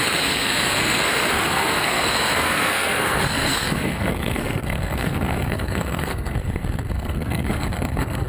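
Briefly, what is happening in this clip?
Loud, steady rush of wind and aircraft engine noise through the open door of a jump plane in flight.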